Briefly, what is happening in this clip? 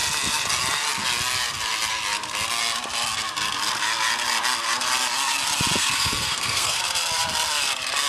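Drink can pressed against a spinning bicycle tyre, buzzing and rattling continuously in a rough, motorbike-like rasp. Its pitch wavers up and down with the wheel's speed.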